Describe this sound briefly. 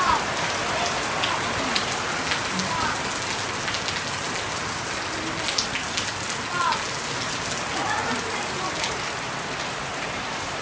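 Steady monsoon rain falling on foliage and the ground, with scattered sharper drips standing out now and then.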